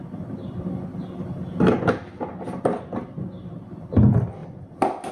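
Several knocks and clunks of kitchen handling, the loudest a dull thump about three and a half seconds in, over a steady low hum.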